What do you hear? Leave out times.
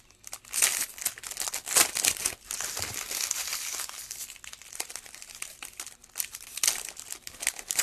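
Foil wrappers of Panini Prizm baseball card packs crinkling and tearing as they are pulled open by hand, in irregular bursts, with cards being handled and set down in between.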